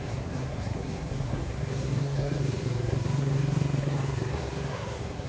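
A motor vehicle engine running close by, a steady low hum that grows louder in the middle and eases off near the end, like a vehicle passing.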